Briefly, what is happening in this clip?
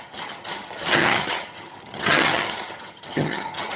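Clear plastic bagging film crinkling and rustling as it is folded into pleats and pressed onto tacky tape, with light taps and knocks in between.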